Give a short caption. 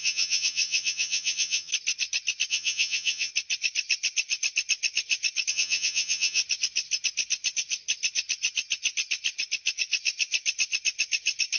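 Walang kecek bush cricket (katydid) singing.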